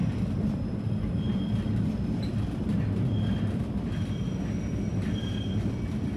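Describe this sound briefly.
Older MBTA Red Line subway car running, heard from inside the car: a loud, steady low rumble of wheels and motors.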